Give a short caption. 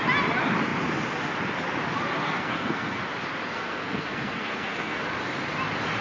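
Outdoor city ambience.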